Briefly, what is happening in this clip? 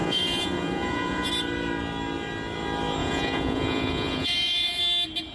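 Several car horns honking at a road blockade, blown by held-up motorists.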